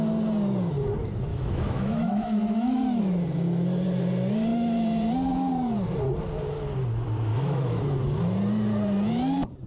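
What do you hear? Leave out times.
QQ190 racing quad's Cobra 2205 2500KV brushless motors spinning 5051 tri-blade propellers, heard from a camera on the quad: a buzzing whine that rises and falls in pitch with the throttle.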